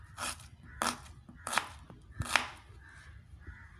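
Kitchen knife slicing through a red onion and knocking on a wooden cutting board, about four crisp cuts spaced under a second apart.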